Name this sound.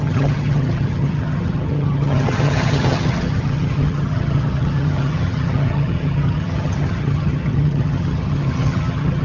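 sea waves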